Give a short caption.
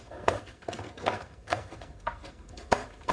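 Packing wrapping being pushed back into a cardboard box: an irregular string of sharp taps, clicks and short rustles from handling.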